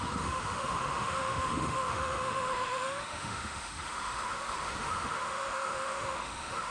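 80-volt battery chainsaw running with a steady high whine while cutting into a rotten log, its pitch dipping briefly a few times as the chain takes load.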